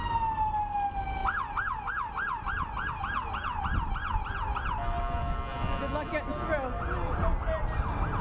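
Emergency vehicle siren switching modes: a falling wail, then a rapid yelp at about three cycles a second, a steady blaring tone for about two seconds, a short return to the yelp, and a new rising wail near the end.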